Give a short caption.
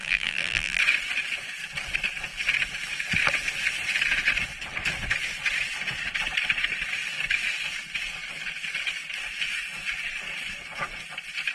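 Sled runners hissing and scraping steadily over snow as a dog-drawn sled glides along the trail, with a fine crackle throughout.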